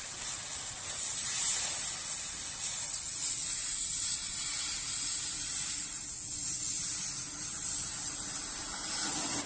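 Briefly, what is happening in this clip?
Oxygen-LPG cutting torch cutting a steel beam. A quiet steady flame hiss.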